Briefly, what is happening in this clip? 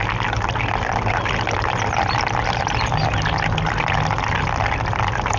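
Small resin Buddha tabletop fountain: a thin stream of water trickling from the bowl in the figure's hands into the lotus basin, a steady quiet splashing.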